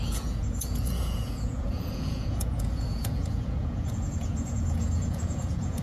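Small metallic clicks of a bicycle chain's master-link spring clip being worked onto its pins with pliers: a few faint ticks, then a sharper click near the end, over a steady low rumble.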